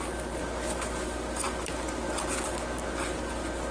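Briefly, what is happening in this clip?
Sugar gliders feeding on pomegranate flowers: small scattered clicks, crackles and rustles as they chew and move over the cardboard and wire cage floor.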